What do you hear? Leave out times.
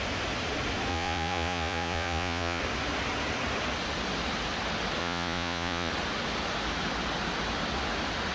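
The Ouzoud waterfalls: a steady rush of falling water.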